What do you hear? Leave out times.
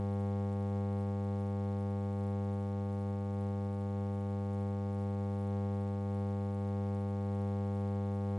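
Steady electrical hum, a low buzz with a ladder of even overtones that never changes in pitch or level. It is the only sound on an otherwise empty newsreel soundtrack.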